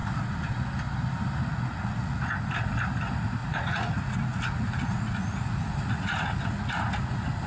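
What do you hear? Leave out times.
Heavy diesel engine running steadily with a low rumble, with scattered sharp clicks and knocks over it, several in quick pairs.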